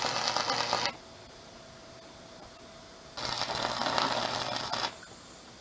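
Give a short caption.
Electric arc welding of steel rebar joints.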